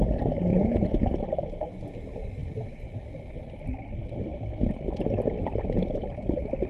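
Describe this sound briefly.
A scuba diver's regulator breathing, heard underwater.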